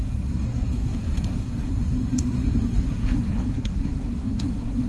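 A steady low hum with a few faint, irregular clicks and taps.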